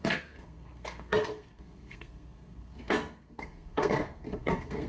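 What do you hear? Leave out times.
Clinks, clicks and knocks of a glass mason-jar blender jar being handled: its lid unscrewed and mango pieces dropped in.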